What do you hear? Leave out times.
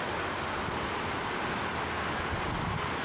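Steady hum of city road traffic.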